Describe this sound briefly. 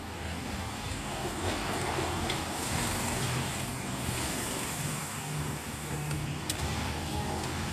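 Low rumble of a motor vehicle engine running, its pitch shifting now and then, with a few faint clicks over it.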